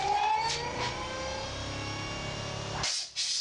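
Tradesman variable-speed DC grinder with 8-inch CBN wheels spinning up after being switched on: a rising whine that levels off into a steady hum. It cuts off suddenly about three-quarters of the way in.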